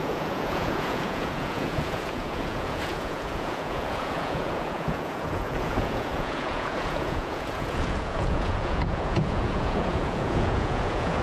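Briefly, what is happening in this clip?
Whitewater rapids rushing loudly around a canoe as it runs through them, with wind buffeting the microphone.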